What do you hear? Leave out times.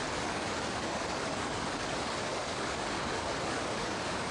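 Fast, swollen river in spate rushing past, a steady unbroken noise of turbulent whitewater.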